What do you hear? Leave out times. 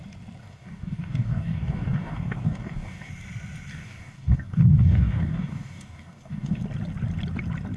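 Scuba regulator breathing underwater: a low bubbling rumble on each exhale.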